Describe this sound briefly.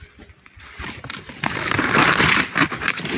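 Footsteps rustling through dry fallen leaves and forest undergrowth.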